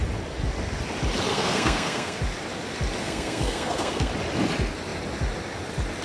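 Gulf surf washing up on the beach, swelling twice, with wind on the microphone. A low thump repeats about three times a second underneath.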